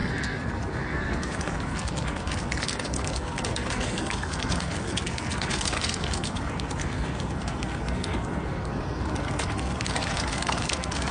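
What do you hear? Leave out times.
Mute swans feeding on floating pellets at the water surface: many small wet clicks and splashes from their bills, with a few short mallard quacks.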